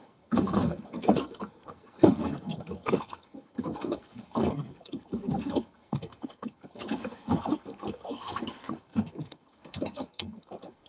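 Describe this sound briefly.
Wind gusting over the microphone in irregular bursts, with short lulls between, on a small open boat at anchor in wind and rain.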